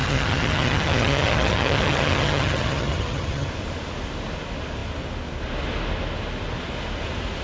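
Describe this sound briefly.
A heavy truck's diesel engine running.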